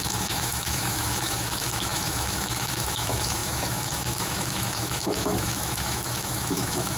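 Sliced shallots frying in hot oil just after going into the pan: a steady sizzling hiss with many small pops and crackles scattered through it.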